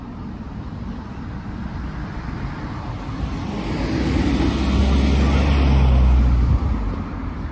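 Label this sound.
motor vehicle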